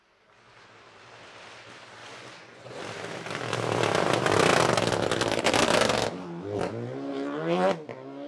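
Renault Clio rally car approaching flat out on a gravel stage and sliding through a corner, the engine at high revs under a loud hiss and clatter of gravel thrown by the tyres. It then accelerates away, engine pitch climbing, dropping at an upshift about seven and a half seconds in, and climbing again.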